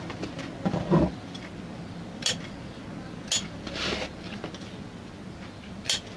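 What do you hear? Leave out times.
Small scissors snipping notches into a stiff strip of adhesive-backed belt interlining.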